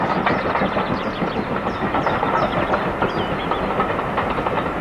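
Steam-hauled train running: a steady, even noise, with faint high chirps a second or two in.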